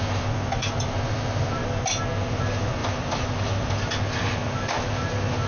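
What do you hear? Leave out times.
A metal spatula scrapes and clacks against a flat tawa as a roti is lifted and flipped: a handful of short sharp clicks.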